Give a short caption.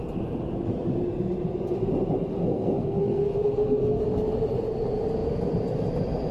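Tokyu 5050-4000 series train's Hitachi IGBT VVVF inverter and traction motors accelerating.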